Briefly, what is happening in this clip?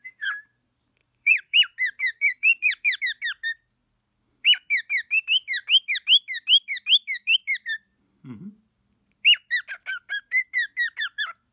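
Cockatiel chattering at its own reflection in a small mirror.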